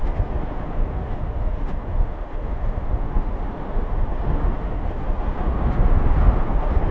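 Wind rushing over the microphone of a rider's camera on a fast downhill run on a non-motorised Trottibike scooter. It is a steady, loud, low rumble mixed with the tyres rolling on asphalt.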